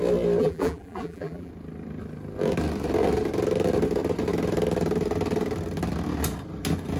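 Two Beyblade Burst spinning tops whirring against each other in a clear plastic stadium. There is a sharp clack about half a second in, a louder steady grinding whir from about two and a half seconds in as they spin together, and a few quick clacks near the end.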